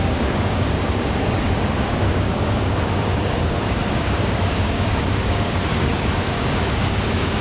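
Mountain stream rushing steadily over rocks, an even white-water noise with no breaks.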